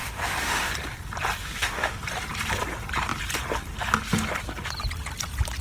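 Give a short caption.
Feet wading through a shallow, muddy canal: an irregular run of splashes and sloshes from steps in ankle-deep water.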